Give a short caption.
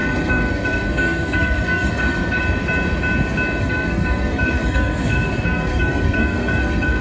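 Freight train of tank cars rolling past: a steady rumble and rattle of steel wheels on the rails.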